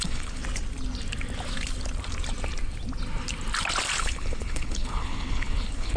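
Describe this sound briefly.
Muddy water sloshing and splashing, with many irregular splashes, as someone works through shallow mud and water catching fish.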